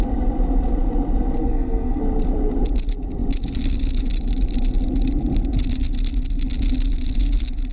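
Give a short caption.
Steady rumble of a bicycle rolling fast along an asphalt road, with wind on the microphone.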